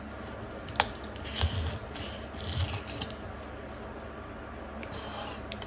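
Deba knife cutting through a black sea bream's collar bones on a wooden board: a sharp click about half a second in, then two short bouts of crunching with dull knocks, and a fainter crackle near the end.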